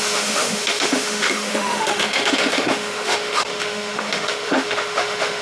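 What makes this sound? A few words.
wooden strips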